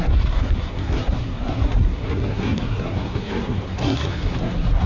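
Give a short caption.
Boat outboard motor running with a steady low hum while wind buffets the microphone.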